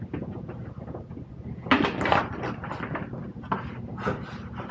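Hand tools being handled and knocked against the top of a stepladder: a string of irregular clicks and clatters, loudest about two seconds in and again about four seconds in, over a steady low hum.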